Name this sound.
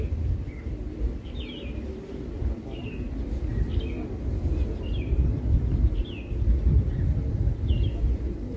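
bird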